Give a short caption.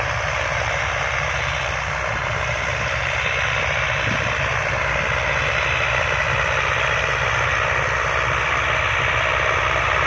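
Tractor diesel engine running steadily under load while pulling a wide disc harrow rig, with a broad hiss over a low hum, slowly getting a little louder. It holds its revs without bogging down.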